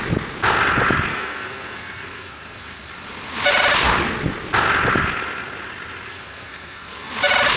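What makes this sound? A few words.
horn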